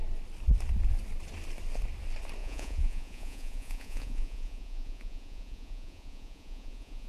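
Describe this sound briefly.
Footsteps and brush swishing as a person walks through forest undergrowth, with irregular low thumps from the handheld camera moving.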